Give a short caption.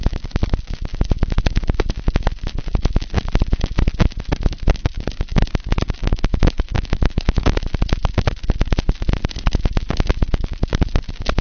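Harsh noise wall: a loud, unchanging wall of distorted crackling static, heaviest in the low end, with no pitch, rhythm or change.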